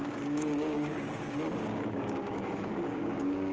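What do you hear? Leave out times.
Rally car engine being driven hard down a gravel mountain pass.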